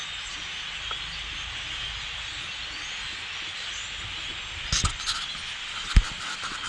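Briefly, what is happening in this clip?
A huge flock of birds calling all at once, a dense steady chatter that blends into a hiss, with a low rumble underneath.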